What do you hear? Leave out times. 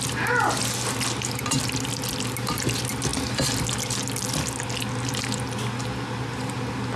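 Spaghetti in chili sauce being stirred with a silicone spatula: wet squelching and sloshing, with a few sharp clicks of the spatula against the pot.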